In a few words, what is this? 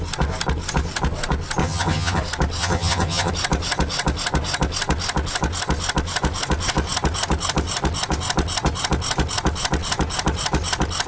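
gas engine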